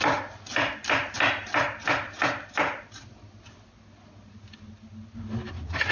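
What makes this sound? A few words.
knife chopping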